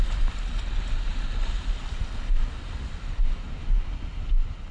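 Small waves washing up the beach as a foamy hiss that swells about one and a half seconds in. Wind rumbles on the microphone, with a few low thumps.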